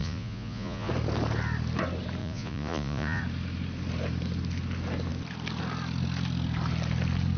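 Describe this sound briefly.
A hand squishing and mixing a wet chicken liver cutlet mixture in a large metal bowl, with a few sharp clicks.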